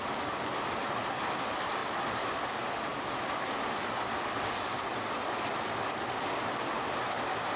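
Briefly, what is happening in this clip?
Heavy rain pouring down and splashing onto wet stone paving and puddles, a steady, unbroken hiss.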